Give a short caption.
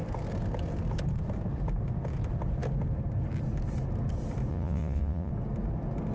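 Road and engine noise inside a moving car's cabin.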